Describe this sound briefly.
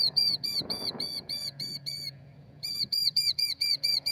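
Killdeer giving its alarm calls during a broken-wing distraction display near its nest: a long high trill.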